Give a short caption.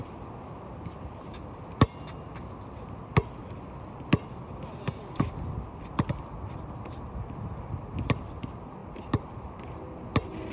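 A basketball bouncing.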